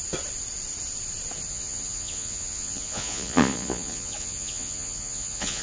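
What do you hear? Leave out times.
Steady high-pitched drone of insects, with a few scattered sharp knocks and some rustling.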